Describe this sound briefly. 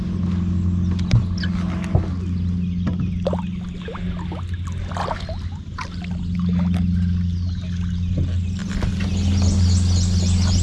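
Rapid trilling bird calls, repeated several times, over a steady low hum, with a few sharp knocks.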